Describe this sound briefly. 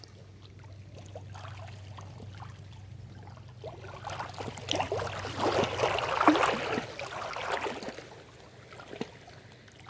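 Small lake waves lapping and splashing against a rocky shore in irregular washes.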